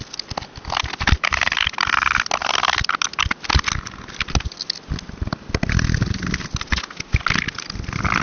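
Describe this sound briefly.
Hands assembling an RC nitro buggy: the radio tray and fuel tank being fitted onto the chassis and screws turned with a hex screwdriver, giving scattered sharp clicks and taps between bouts of scraping.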